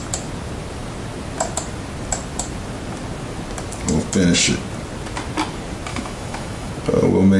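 Scattered computer mouse and keyboard clicks, spaced irregularly, over a low steady background hiss. A short vocal sound comes about halfway through, and speech starts near the end.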